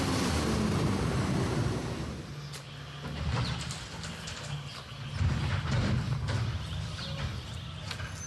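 Autocar Xpeditor refuse truck's engine pulling away, fading out over the first couple of seconds and then running low in the distance. Two sharp knocks ring out about five and a half and six seconds in.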